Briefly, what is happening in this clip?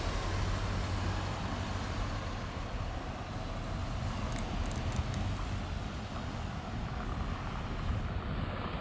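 City road traffic: a heavy vehicle's engine runs low and steady, with passing traffic noise.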